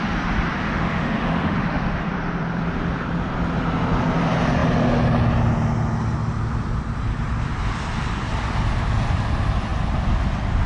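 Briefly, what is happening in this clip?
Cars passing on a road.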